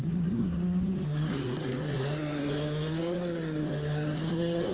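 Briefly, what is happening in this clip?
Off-road rock crawler engines revving in repeated bursts, the pitch rising and falling as the rigs work their way over rock ledges.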